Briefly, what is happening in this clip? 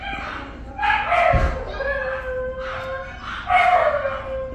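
A dog howling.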